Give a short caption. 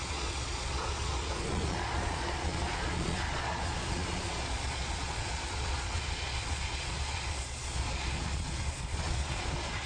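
Pressure washer wand spraying a semi-truck's fuel tank and cab: a steady hiss of water hitting metal over a constant low hum, without a break.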